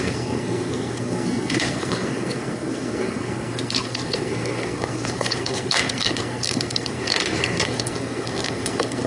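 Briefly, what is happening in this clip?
Ragdoll kittens scuffling at play.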